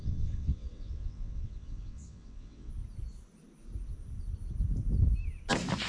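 A single shot from a Savage 110 rifle in .204 Ruger firing a 40-grain Hornady V-MAX factory load, about five and a half seconds in. Before it, wind rumbles on the microphone.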